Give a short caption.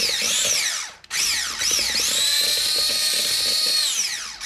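Electric hand mixer beating an egg into choux pastry dough, its motor whining loudly.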